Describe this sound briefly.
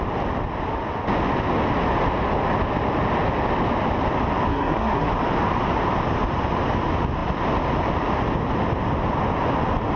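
Steady rush of airflow over a GoPro mounted on a Litespeed RS 3.5 hang glider's wing in flight, with a faint steady whistle running through it.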